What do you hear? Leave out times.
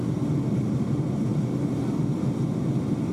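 Steady cabin noise of a Boeing 757-200 in flight: an even rumble of engines and rushing air that does not change.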